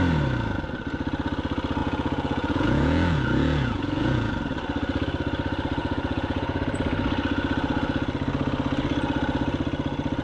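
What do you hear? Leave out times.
Engine of a ridden vehicle running under way: held at steady revs for long stretches.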